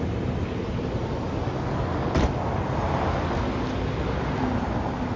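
A taxi's car door slams shut once, a single sharp thud about two seconds in, over a steady low rumble of street traffic.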